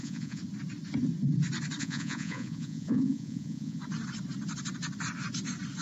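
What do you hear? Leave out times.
Paper blending stump rubbing graphite shading into drawing paper: a dry scratchy rasping in runs of quick short strokes with brief pauses between them.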